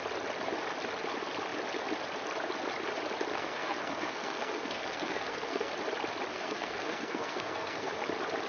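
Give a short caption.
Shallow river water rushing over rocks in rapids, a steady unbroken rush with no breaks or changes.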